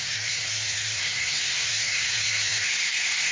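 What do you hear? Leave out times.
CNC-converted Grizzly G0704 mill, belt-driven by a water-cooled 2.2 kW spindle, cutting aluminium. A steady hiss from the coolant nozzle is the main sound.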